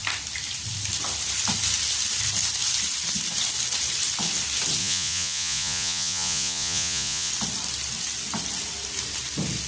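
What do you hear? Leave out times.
Vegetables and rice frying in oil in a non-stick frying pan: a steady sizzling hiss. A wooden spatula scrapes and knocks against the pan while stirring.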